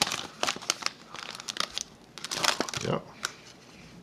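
Foil wrapper of a 2020 Donruss Football card pack crinkling and tearing as it is peeled open and pulled off the cards, a dense crackle for the first two and a half seconds that then dies away.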